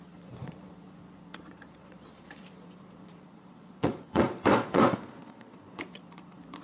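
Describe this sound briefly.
Small hammer tapping on a Charter Arms Bulldog revolver's steel frame, seating its pins.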